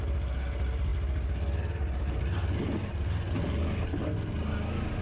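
Kawasaki Versys-X 300's parallel-twin engine running steadily under load as the bike climbs a steep rocky hill, with a sharp knock about four seconds in.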